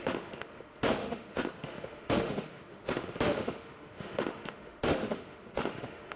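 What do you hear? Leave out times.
A 16-shot, 30 mm-calibre consumer firework cake (Klasek 'Roar of the Beast') firing: a hissing flare as it lights.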